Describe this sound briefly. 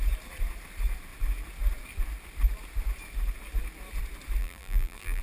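Running footfalls jolting a body-worn GoPro action camera.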